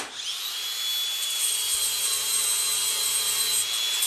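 Electric angle grinder with a flap disc spinning up about a quarter second in, then running with a steady high whine as it polishes a metal rod. Its pitch rises a little near the end.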